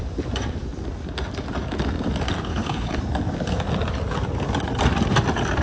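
Small hard wheels of a rolling suitcase rattling over stone paving, a dense clatter that grows louder as the case comes closer.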